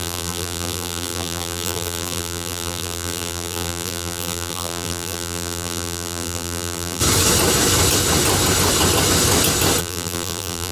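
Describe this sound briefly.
Home-built Scotch yoke engine being turned over by a motor through a belt on its first trial run.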